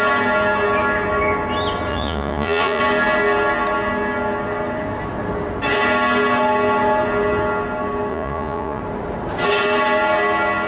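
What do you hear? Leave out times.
The ring of thirteen church bells of Liverpool Cathedral, with a tenor of 82 cwt in A♭, being rung full circle. The bells strike one after another over a continuous overlapping hum.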